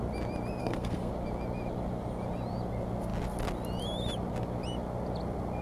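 Bald eagle eaglets peeping while being fed: a scatter of short, high, thin peeps, some rising in pitch, over a steady low hum.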